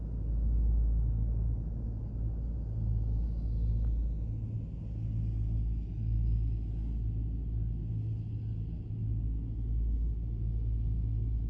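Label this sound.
cat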